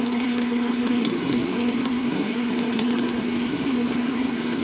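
Metal tongs turning steaks in an air fryer basket, with a few sharp clicks of the tongs against the basket, the clearest about three seconds in. A steady hum runs underneath.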